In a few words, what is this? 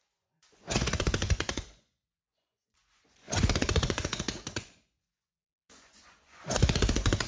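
engine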